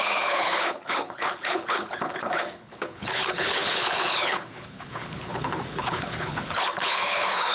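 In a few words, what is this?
cordless drill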